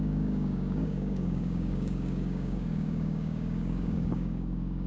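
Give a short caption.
2005 Yamaha YZF-R1's inline-four engine through straight pipes, running at low revs with a few short throttle blips.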